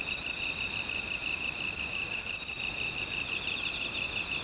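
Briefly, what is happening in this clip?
Insects such as crickets trilling in a steady chorus, several high-pitched trills layered at different pitches.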